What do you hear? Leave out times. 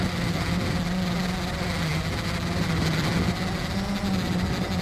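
The aerial camera drone's motors and propellers whirring, a steady hum whose pitch wavers up and down as the craft adjusts its flight.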